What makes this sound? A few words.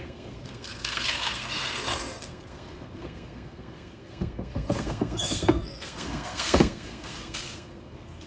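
coins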